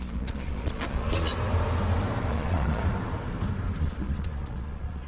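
A motor vehicle passing, its noise swelling and then fading, over a steady low engine hum. A few short metallic clicks come through it, with a louder one near the end.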